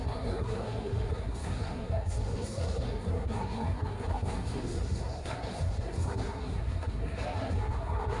Legislature, Taipei - Protest party
Protest party, A young soldier deaths, Zoom H4n+ Soundman OKM II
中正區 (Zhongzheng), 台北市 (Taipei City), 中華民國